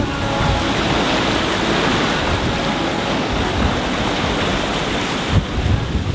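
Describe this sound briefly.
Sea water rushing and splashing past a sailboat moving fast under sail in strong wind.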